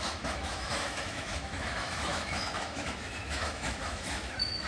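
Freight train of covered hopper wagons rolling past: a steady rumble of wheels on rail with clickety-clack and knocks over the joints, and a brief high wheel squeal near the end.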